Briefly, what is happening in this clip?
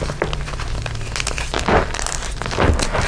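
Hands crushing and crumbling hard, glitter-covered blocks of gym chalk into powder: a continuous run of dry crunches and crackles.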